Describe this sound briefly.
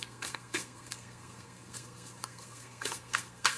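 Tarot cards being shuffled by hand.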